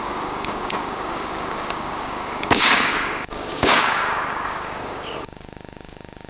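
Two gunshots about a second apart, each a sharp report followed by a fading echo lasting about a second.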